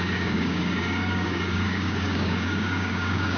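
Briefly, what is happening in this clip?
Kubota B2910 compact tractor's three-cylinder diesel engine running steadily at a constant high speed.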